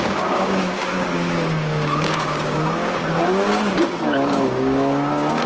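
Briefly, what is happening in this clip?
Rally car's engine heard from inside the cockpit at racing speed, its revs climbing and dropping again and again with gear changes and corners, with tyre squeal at times.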